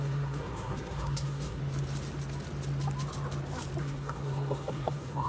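Hens clucking softly with a few short, thin calls, one rising call near the end, over a steady low hum.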